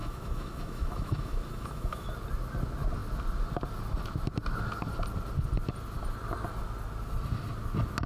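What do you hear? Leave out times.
Honda motor scooter running at low speed over a rough dirt track: a steady engine and road rumble, broken by frequent sharp knocks and rattles as it jolts over bumps.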